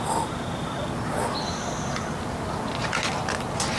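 A hardcover picture-book page being turned: a short papery rustle and flap about two and a half seconds in, over a steady background hiss with faint high chirps.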